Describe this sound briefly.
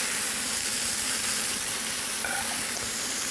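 Steady sizzle from a frying pan of pasta, prawns and cherry tomatoes heating in olive oil, with the food being stirred and spooned out.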